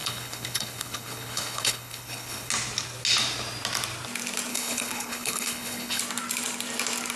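Scattered light clicks and ticks of small metal parts, bolts and spacers, being handled by hand at a dirt bike's fork clamps, over a faint steady hum that shifts higher about four seconds in.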